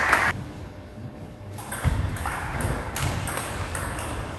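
Table tennis rally: a celluloid ball clicking off rackets and bouncing on the table in a quick, even rhythm, starting about two seconds in, with low thuds from the players' footwork.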